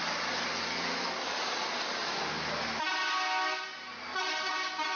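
A heavy trial truck passes close, its engine a loud rushing noise over a low drone. After a sudden change about two and a half seconds in, a truck horn sounds three blasts.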